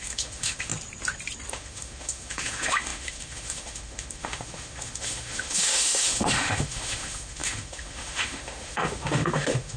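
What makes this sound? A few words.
pouring water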